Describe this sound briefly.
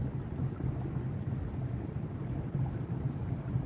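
Steady low rumble of wind on the microphone outdoors.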